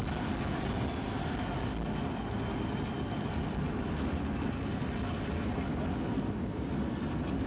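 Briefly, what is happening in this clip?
A loud, steady, low rumbling drone fills the arena over the PA.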